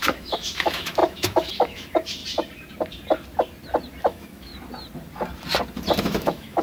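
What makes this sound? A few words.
chicken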